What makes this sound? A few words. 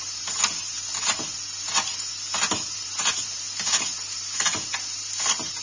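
knife chopping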